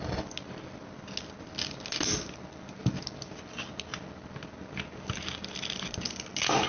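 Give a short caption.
Small screwdriver prying a glued-in pack of 18650 lithium-ion cells out of a laptop battery's plastic case.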